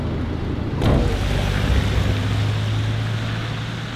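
A vehicle door slams shut about a second in, then the fire brigade ambulance van's engine runs steadily as the van pulls away.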